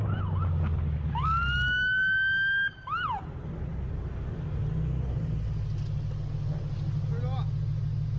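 Low, steady rumble of a car driving. About one and a half seconds in, a high-pitched wail rises and holds for about a second and a half, then breaks off in a short rising-and-falling sweep. The rumble dies away near the end.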